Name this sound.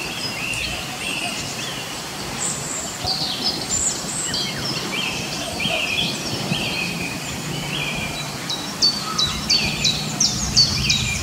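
songbirds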